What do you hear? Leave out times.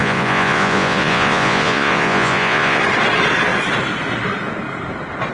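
Container wagons of a long freight train rolling past on the rails, a steady noise of steel wheels on track.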